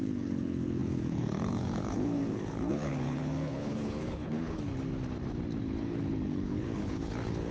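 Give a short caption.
Off-road dirt bike's single-cylinder engine under hard riding, its pitch climbing and dropping again and again as the throttle is worked and gears change.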